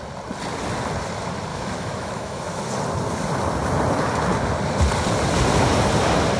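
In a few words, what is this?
waves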